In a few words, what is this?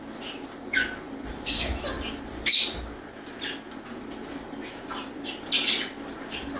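parakeet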